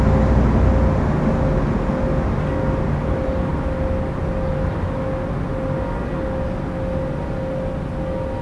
one minute for this corner: Cankarjeva ulica
20 August, ~19:00